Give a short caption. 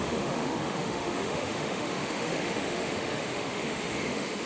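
Surf breaking and washing up a sandy beach: a steady rush of waves with no single breaker standing out.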